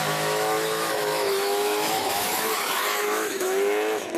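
A car doing a burnout: engine held at high revs while the tires squeal on the pavement, the pitch wavering and dipping a few times.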